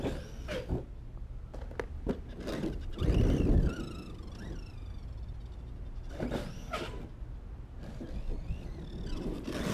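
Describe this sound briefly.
Electric motor and drivetrain of a Redcat Landslide RC monster truck on a 4S battery, whining up and falling away in several short bursts of throttle.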